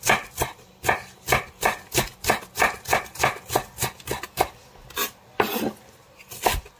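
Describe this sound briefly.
Chef's knife slicing shallots on a wooden cutting board.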